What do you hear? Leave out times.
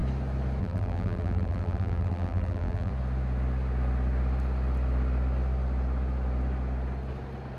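Old crawler bulldozer's engine running steadily under load as it drives through deep snow, a low, even drone.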